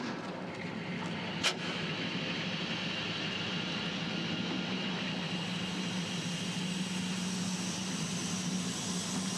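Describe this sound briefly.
Industrial machinery running: a steady low hum under a wide hiss, starting abruptly.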